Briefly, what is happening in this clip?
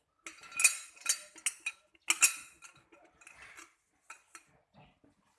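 Metal engine parts and hand tools clinking and knocking irregularly as a Hino truck diesel engine is taken apart.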